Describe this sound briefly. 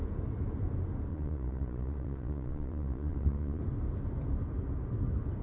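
2022 Jeep Compass Latitude with its 2.4-litre MultiAir four-cylinder under way, a steady low road and engine rumble.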